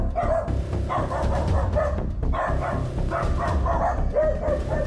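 Guard dogs barking repeatedly in quick runs of short barks.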